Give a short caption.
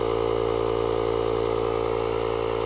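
JFEGWO 6000A jump starter's built-in 12-volt air compressor running steadily as it inflates a tire.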